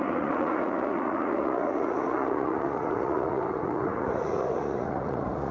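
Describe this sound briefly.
A formation of Canadian Snowbirds CT-114 Tutor jets flying past, each with a single turbojet.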